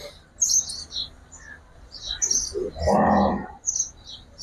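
Small birds chirping busily in short, high-pitched bursts throughout. About three seconds in, a brief louder low sound rises over them.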